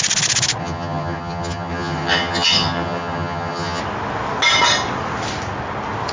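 Hand ratchet clicking rapidly as it backs out a bolt, stopping just under a second in. Two short, ringing metal clinks follow, a couple of seconds apart, as small metal parts knock together.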